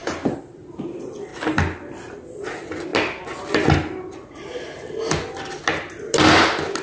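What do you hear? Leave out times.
Kitchen knife cutting butter into cubes against a plastic container, giving scattered light clicks and taps, with pieces dropped into a plastic jug.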